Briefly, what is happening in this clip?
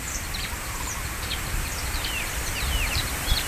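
Small birds chirping in short, quick falling notes over a soft steady wind hiss.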